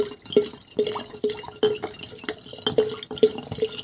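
Vodka glugging out of an upended bottle into a glass jar of blueberries, a steady run of about two to three glugs a second as air bubbles back into the bottle: pouring the spirit over the berries for a blueberry liqueur.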